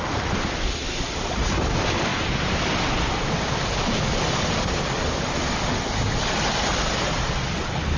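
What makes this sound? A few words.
ocean waves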